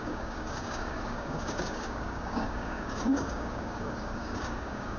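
Steady room hiss with a few faint clicks and one brief low sound about three seconds in.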